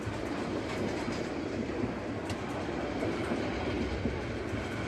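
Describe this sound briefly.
Diesel locomotive of a local passenger train sounding a long horn blast as it approaches, its engine noise swelling as it runs close past.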